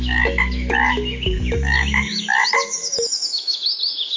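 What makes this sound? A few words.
animal calls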